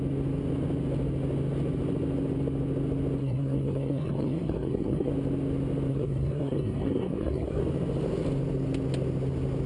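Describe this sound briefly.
Robinson R44 Raven II helicopter heard from inside the cockpit: the steady drone of its six-cylinder Lycoming engine and rotors, with a constant low hum, running at steady power as it turns close to the ground.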